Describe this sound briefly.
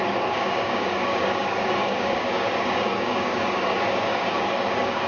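Blowlamp burning with a loud, steady rushing noise as it heats the hot-bulb vaporiser of a Blackstone oil engine before starting; no engine firing is heard.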